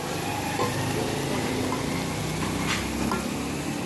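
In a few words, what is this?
griddle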